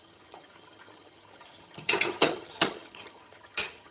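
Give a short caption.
A steel ladle clinking against a ceramic bowl and pot as soup is ladled over steamed momos, with softer pouring and scraping in between.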